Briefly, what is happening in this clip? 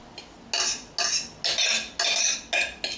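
Metal spoon knocking and scraping against a metal saucepan as cooked bulgur wheat is scraped out into a frying pan.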